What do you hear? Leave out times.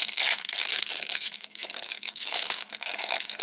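Plastic wrapper of a 2023-24 Donruss Basketball trading card pack being torn open and crinkled.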